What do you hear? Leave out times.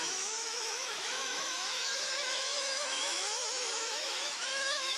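Several 1/8-scale RC off-road buggies racing, their small nitro engines revving up and easing off over and over as the cars take the corners and straights, many engine notes overlapping.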